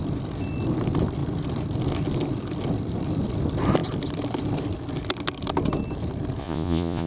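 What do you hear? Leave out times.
Mountain bike riding over a stony dirt trail: steady knobby-tyre rumble and rattling of the bike, with many small clicks and knocks from stones and the frame, under wind buffeting the microphone.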